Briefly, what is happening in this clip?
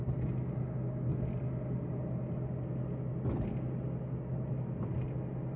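A car driving, heard from inside: a steady low engine and road drone, with a few faint ticks now and then.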